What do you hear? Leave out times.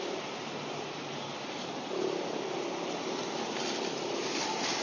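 Steady rushing outdoor background noise.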